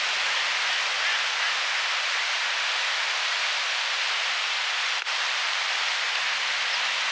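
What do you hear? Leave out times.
Steady rush of flowing water.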